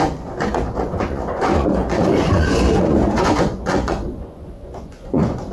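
Heavy wooden slab scraping and knocking against a stack of lumber as it is hauled up and laid on top: a run of irregular scrapes and knocks, with one last knock near the end.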